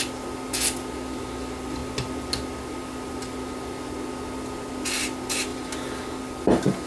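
Short hissing squirts of contact-cleaner spray, in pairs, worked into the cassette recorder's switches. About six and a half seconds in comes a sharp knock, with a lighter one right after.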